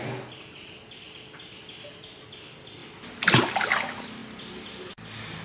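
Water splashing once in a cement fish tank about three seconds in, over a steady high-pitched insect drone.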